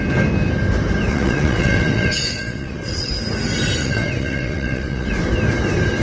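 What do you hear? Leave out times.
Long intermodal container freight train rolling past at speed, its wagon wheels rumbling and clattering on the rails.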